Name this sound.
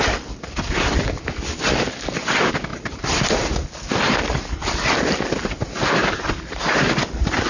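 footsteps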